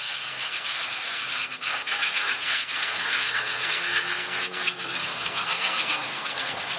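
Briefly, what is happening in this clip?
Gravity-feed compressed-air spray gun spraying paint: a steady hiss of air and atomised paint, with a few brief dips as the trigger eases.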